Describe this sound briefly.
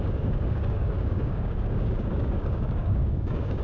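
Wind buffeting the microphone and tyres rumbling over a trail during a fast mountain-bike descent: a loud, dense, steady roar.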